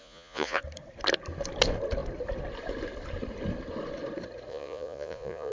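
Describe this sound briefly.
Underwater sound picked up by an action camera submerged in a swimming pool: gurgling, churning water with many sharp knocks and bumps against the camera housing.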